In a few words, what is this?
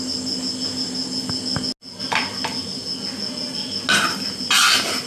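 spoon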